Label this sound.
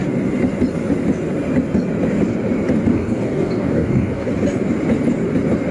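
freight train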